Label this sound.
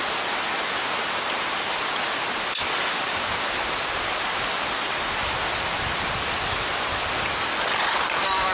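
insect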